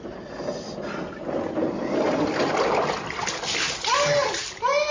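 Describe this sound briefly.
Ice water sloshing and splashing in a plastic drum as a man lowers himself into an ice bath.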